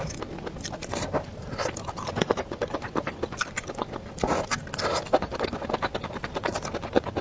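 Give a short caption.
Close-up chewing and crunching of fried crab sticks, with irregular crisp clicks and scrapes.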